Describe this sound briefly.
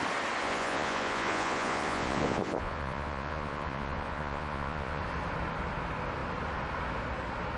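Outdoor location sound: wind buffeting the microphone.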